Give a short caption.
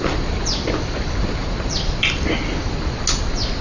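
Scattered wet chewing and lip-smacking clicks of a person eating spicy chicken by hand, over a steady high-pitched insect drone.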